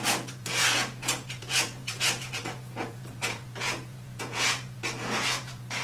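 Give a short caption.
A card rubbed across contact paper stuck to window glass, scraping out air bubbles: many quick, short strokes.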